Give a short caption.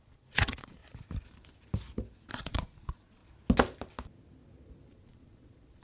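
Purple jelly slime being poked, squeezed and peeled out of its tub by hand: scattered sharp sticky pops and crackles.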